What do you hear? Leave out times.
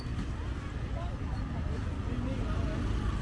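Busy street market ambience.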